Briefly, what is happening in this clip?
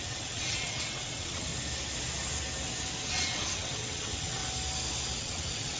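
Woodmaster WM-EKE-SQ automatic square-block drilling and cutting machine running through its cycle.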